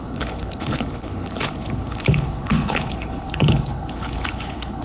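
Large batch of clear glitter slime being squeezed and pulled up by hand: wet squelching with sticky clicks and pops, and a few louder squelches between about two and four seconds in.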